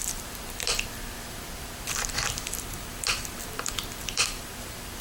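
Plastic knife and fork cutting through a fried egg on a plate: soft squishes and scrapes, with three sharp clicks of the utensils against the plate.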